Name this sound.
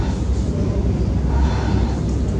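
breathing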